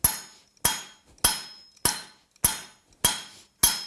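Hand hammer striking a red-hot steel bar on an anvil: seven steady blows, about one every 0.6 seconds, each with a short metallic ring. The bar is being flattened over a step to form the boss of flat jaw tongs.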